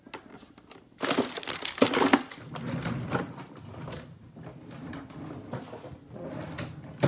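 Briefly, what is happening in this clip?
Rummaging through things by hand: rustling, knocks and clicks of objects being moved.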